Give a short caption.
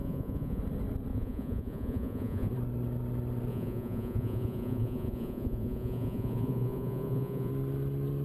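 Yamaha R1's inline-four engine running at highway speed under wind and road noise.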